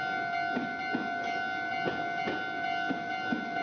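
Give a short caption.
A Japanese level-crossing warning bell rings steadily in two tones throughout. A Meitetsu electric commuter train passes over the crossing.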